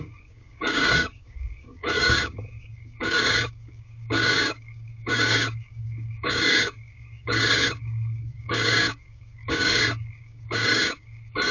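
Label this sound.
barn owl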